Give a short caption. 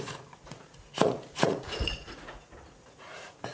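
Chinese cleaver slicing long green chili peppers into rings on a wooden cutting board.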